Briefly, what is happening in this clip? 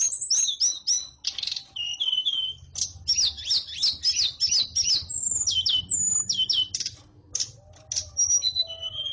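White-rumped shama singing loudly and almost without pause: a fast, varied run of high whistles, slurred phrases and chattering trills of rapidly repeated notes, broken only by a couple of short gaps.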